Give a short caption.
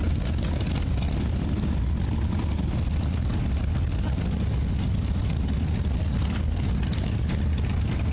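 A steady stream of cruiser and touring motorcycles riding past, their engines making a continuous loud, low rumble with no let-up.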